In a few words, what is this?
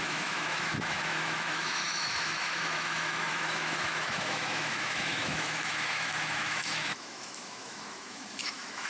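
room tone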